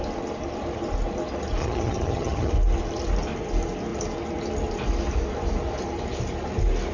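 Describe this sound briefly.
Water running steadily, draining through the newly installed brass shower drain and black plastic P-trap, heard from below through the ceiling access opening.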